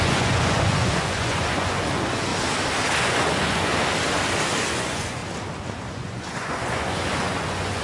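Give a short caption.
Sea surf breaking and washing up a pebble beach.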